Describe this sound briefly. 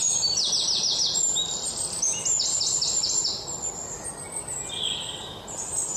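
Birds chirping and trilling, with rapid runs of repeated notes, over a faint steady outdoor hiss.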